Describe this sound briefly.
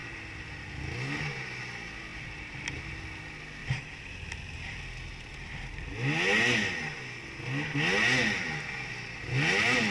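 2017 Arctic Cat Mountain Cat snowmobile engine running under throttle in deep powder.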